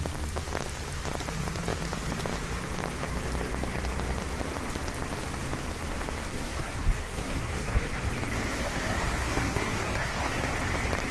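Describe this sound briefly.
Steady light rain falling on an umbrella held overhead, a dense run of small drop ticks over a constant hiss of rain on wet pavement.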